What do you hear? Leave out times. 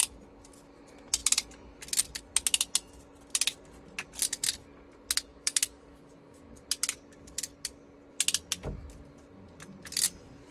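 Irregular sharp clicks and knocks, some in short clusters, from work with a cordless drill-driver: screws and a plastic control box being handled and fastened.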